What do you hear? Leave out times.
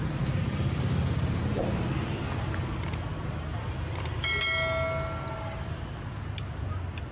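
Steady street traffic and motorbike noise.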